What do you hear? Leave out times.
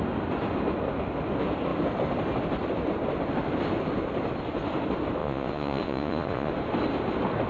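Triple Crown RoadRailer intermodal train rolling past at speed: a steady, loud rumble and clatter of wheels on the rails.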